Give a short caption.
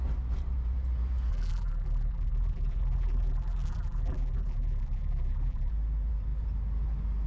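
Volkswagen Kombi van on the move, heard from inside the cab: a steady low rumble of engine and road noise.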